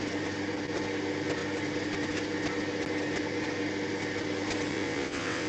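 A steady hum with several steady tones running under it, like a fan or motor picked up by an open call microphone. Faint, scattered clicks run through it, which fit keystrokes as a username is typed.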